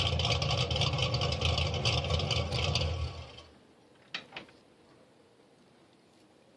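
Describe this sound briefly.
Car engine running through an SLP LM1 exhaust with an off-road X-pipe and Hooker equal-length headers.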